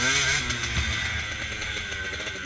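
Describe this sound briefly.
KTM dirt bike engine heard from on the bike, revving up and down again and again as the throttle is worked.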